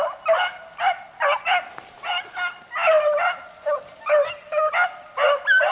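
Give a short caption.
A pack of beagles in full cry on a chase: a continuous jumble of baying and yelping from many hounds, with one young hound's big, loud voice standing out.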